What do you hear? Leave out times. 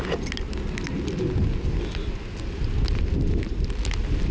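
Heavy rain, with drops striking close to the microphone in many sharp ticks, over a low rumble of wind buffeting the microphone.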